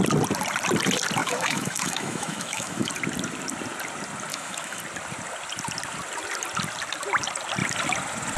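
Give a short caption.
River water flowing faintly.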